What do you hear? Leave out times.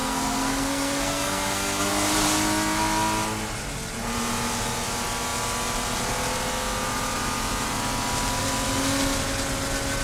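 Porsche race car's engine heard from inside the cockpit, accelerating hard.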